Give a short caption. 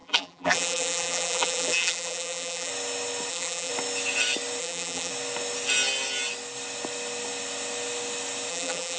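Electric woodworking power tool running with a steady motor whine.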